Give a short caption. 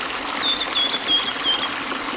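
Water trickling and splashing in a small homemade tabletop fountain, with many quick plinking drops.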